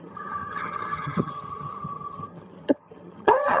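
A steady low hum, with a held, two-toned hissy sound for about two seconds and a single sharp click. Then a man bursts out laughing loudly near the end.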